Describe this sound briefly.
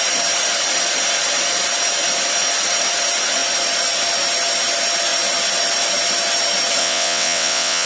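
Benchtop band saw cutting through a cast turbocharger bearing housing.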